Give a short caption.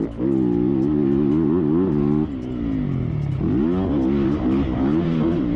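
Yamaha motocross bike's engine heard from the rider's position, revving up and falling off again and again as the throttle is worked.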